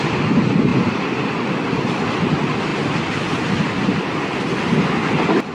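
A steady rushing, rumbling noise without tone or rhythm, starting just after a brief silence and dropping to a lower level near the end.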